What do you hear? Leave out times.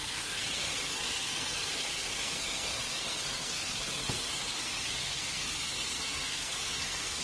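Compressed-air spray gun hissing steadily as it sprays a thick, Vaseline-like grease undercoating.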